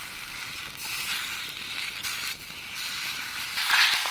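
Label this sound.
frying food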